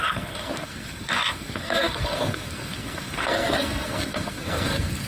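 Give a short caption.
A ladle stirring thick gravy in a large aluminium pot, scraping and knocking against the pot in short, irregular strokes over a steady bubbling hiss.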